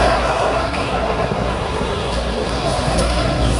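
Basketball game sounds in a large, echoing gym: a ball bouncing on the hardwood and a few short sneaker squeaks over steady crowd noise.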